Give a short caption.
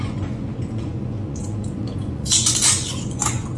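Plastic takeaway food containers and a utensil being handled during a meal: scattered light clicks and knocks, with a few short noisy bursts of handling or crunching, over a steady low hum.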